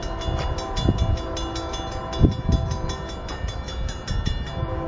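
Grade-crossing warning bell ringing in rapid, even strikes, stopping near the end. Beneath it the multi-note horn of the approaching BNSF-led train sounds in long blasts with short breaks. There are a few low thumps about a second in and midway.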